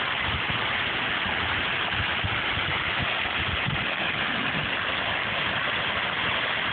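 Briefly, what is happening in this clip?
Steady hiss of outdoor background noise.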